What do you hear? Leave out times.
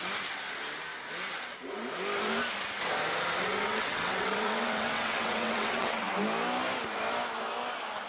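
Rally car driving past at speed on a snowy stage.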